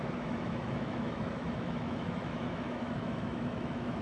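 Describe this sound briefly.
Fire engine's engine running steadily to drive its pump for the hoses: a constant low hum under a steady rushing hiss.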